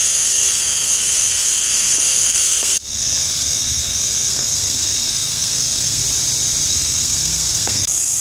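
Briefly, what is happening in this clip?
Onions frying in oil in a pan, a steady sizzle that jumps louder and softer at several edits, with a few small taps and scrapes of a wooden spatula.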